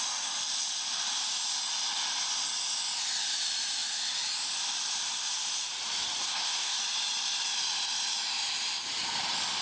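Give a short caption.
Skookum #7, a 2-4-4-2 articulated steam logging locomotive, starting a train of empty log cars with steam blowing from its open cylinder cocks: a loud steady hiss.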